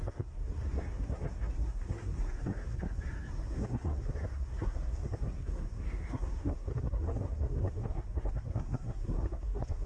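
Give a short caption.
Wind noise on the microphone of a moving dog sled, over sled runners scraping on packed snow, with irregular short knocks as the sled runs over the trail.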